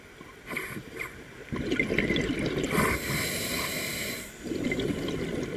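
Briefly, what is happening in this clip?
Scuba diver breathing through a regulator underwater: a hissing inhale.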